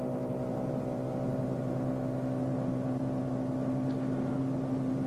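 Steady, unchanging drone of a car engine and road noise heard from inside the car's cabin.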